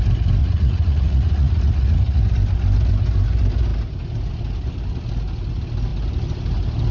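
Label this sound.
truck engine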